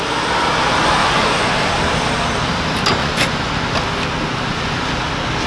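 Steady traffic noise with a low hum, fading in at the start, with a couple of sharp clicks about two and a half seconds in.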